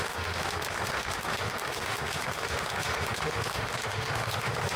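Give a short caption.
Crowd of spectators applauding, many separate hand claps throughout over a steady wash of clapping.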